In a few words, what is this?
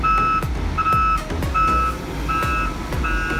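excavator alarm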